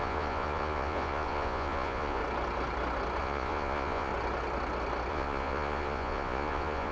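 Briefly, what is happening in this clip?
Fire engine's diesel engine idling steadily, a low constant hum under a broad wash of outdoor noise.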